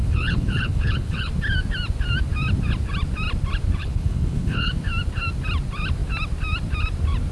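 A rapid run of short honking calls, about four a second, with a brief pause about halfway, over a steady low rumble.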